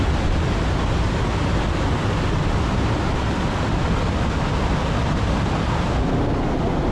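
Mountain stream rushing over rocks: a steady, even rush of water, softening slightly near the end.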